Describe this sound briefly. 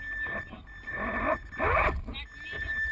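Men's voices talking indistinctly, in short phrases with pauses, over a faint steady high whine.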